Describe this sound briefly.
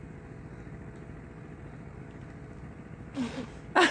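A small engine runs with a steady low hum.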